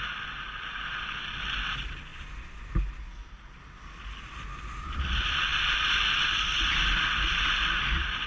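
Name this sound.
wind noise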